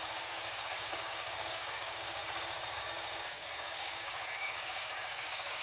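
Sawmill band saw running steadily and loud, with a strong high hiss, as a plank is fed through the blade. The hiss turns sharper about three and a half seconds in.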